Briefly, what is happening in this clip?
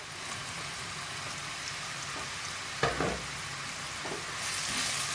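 Sliced mushrooms sizzling in hot coconut oil in a non-stick frying pan.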